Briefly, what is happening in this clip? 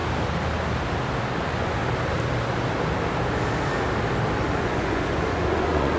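Steady background hum and noise of a vehicle maintenance garage.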